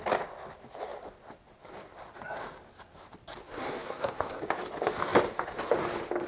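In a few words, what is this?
sheet membrane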